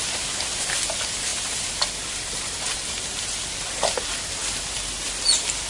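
Scattered light taps and rustles of a cut bamboo stem being handled, over a steady outdoor hiss.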